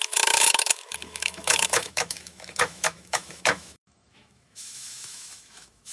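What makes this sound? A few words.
slime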